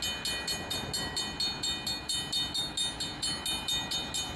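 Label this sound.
crossing bell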